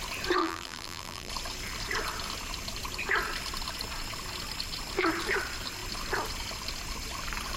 三角崙, 魚池鄉五城村, Nantou County - Frogs chirping
Frogs chirping, Sound of water